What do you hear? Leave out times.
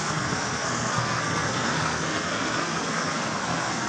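Steady, loud rush of moving floodwater and rain, with a faint low hum underneath.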